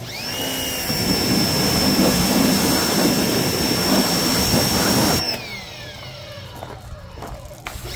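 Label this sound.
pressure washer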